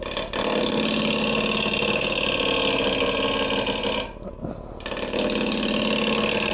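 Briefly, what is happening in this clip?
A gouge cutting into a spinning ash blank between centres on a wood lathe: a steady rough-turning cutting noise over the lathe's hum, broken by three short pauses between passes.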